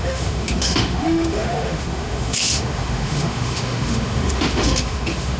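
A metal spoon clicks and scrapes on a glass plate as a man eats rice, over a steady low rumble and faint voices. A short hiss about two and a half seconds in is the loudest sound.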